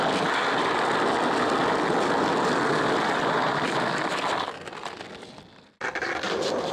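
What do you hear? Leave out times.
Skateboard wheels rolling on concrete and asphalt, with board pops, landings and clattering impacts, in several short stretches that cut off abruptly.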